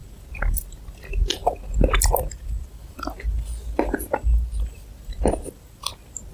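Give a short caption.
Close-miked eating of vanilla ice cream and brownie: wet lip and tongue smacks and chewing, with irregular short clicks throughout, some of them a metal spoon tapping and scraping on a ceramic plate.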